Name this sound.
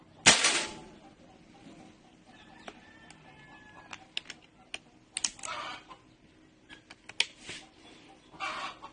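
air rifle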